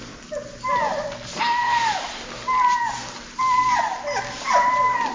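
Young pit bull puppy whimpering: a string of short, high cries, each falling in pitch, about one a second.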